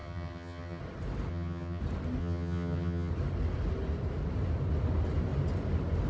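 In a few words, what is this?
subway train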